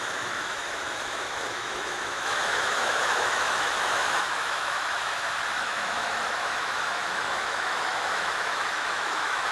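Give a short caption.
Lionel O gauge steam locomotive and train running on three-rail track.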